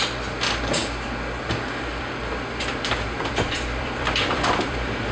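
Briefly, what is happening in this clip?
Kittens nursing: irregular soft clicks and smacks from suckling and small movements against the cloth and cardboard box, over a steady low hum.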